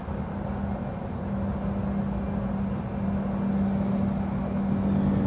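A motor's steady hum with a low drone, whose pitch shifts near the end.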